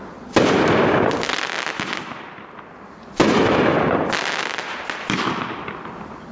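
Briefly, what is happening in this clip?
Mad Ox 5042 Velociraptor consumer firework going off.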